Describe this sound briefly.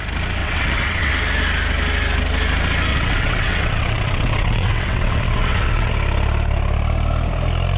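Off-road 4x4 vehicle engine running under load, its pitch rising and falling as the throttle changes.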